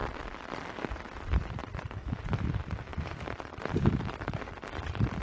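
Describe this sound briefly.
Heavy rain falling on a muddy pond and its earth bank, a steady hiss, with a few dull low thumps now and then.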